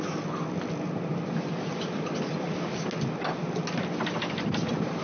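Boat engine idling with a steady drone, with a few sharp knocks about three and a half and four and a half seconds in.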